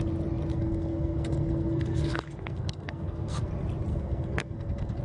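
Cats eating wet cat food from a metal dish, with scattered sharp clicks of biting and food against the dish, over a steady low engine-like hum. The hum's held tone weakens suddenly about two seconds in.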